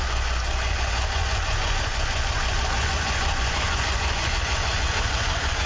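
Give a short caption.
Small diesel locomotive US Army 7751 running close by with a heavy low engine rumble.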